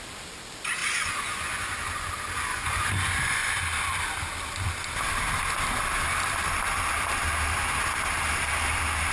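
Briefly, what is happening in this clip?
Honda CB500X's parallel-twin engine running at low speed under the crunch of its tyres on loose gravel.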